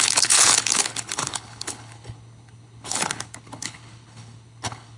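Foil wrapper of a trading-card pack crinkling as it is peeled and torn open, loud and dense for the first second and a half. It is followed by a short rustle about three seconds in as the cards are handled.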